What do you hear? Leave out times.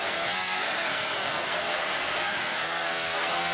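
Two-stroke chainsaw running at high revs while cutting through a tree trunk, its pitch wavering as the chain bogs and frees in the wood.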